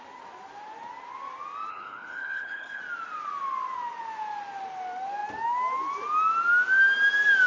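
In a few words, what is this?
siren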